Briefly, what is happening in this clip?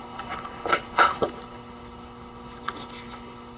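A steady electrical hum with a few sharp clicks from small parts being handled on a workbench.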